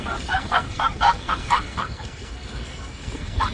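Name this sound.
bird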